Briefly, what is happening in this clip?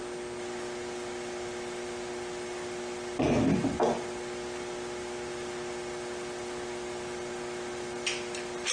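Bar clamps being handled and tightened on glued-up boards: a few sharp knocks and clacks.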